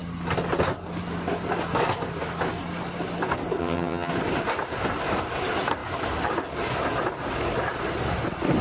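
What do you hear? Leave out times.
18-ton dump truck's diesel engine running as its hydraulic hoist tips the bed, with crushed stone rattling and sliding out of the body in irregular rushes.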